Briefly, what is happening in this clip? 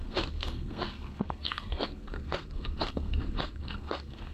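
Crushed ice being bitten and chewed close to the microphone.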